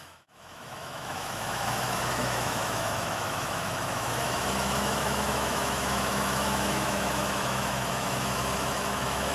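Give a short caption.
Deutz-Fahr Agrotron tractors' diesel engines running hard under load as they tow a tractor and slurry tanker stuck in soft ground.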